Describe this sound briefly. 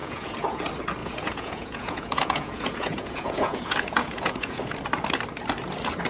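Live crawfish crawling over one another in a paper bag: a steady, irregular crackle of shells clicking and legs scratching on the paper.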